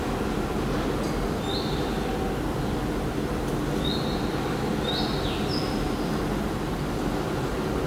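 Steady background room noise with a few faint, short, high chirps, like distant birds, scattered through the middle.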